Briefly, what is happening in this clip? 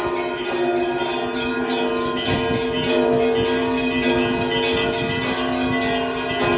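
Russian Orthodox church bells of the Trinity-Sergius Lavra bell tower ringing together in a full peal (zvon). Low bells keep sounding steadily beneath quicker, changing higher notes.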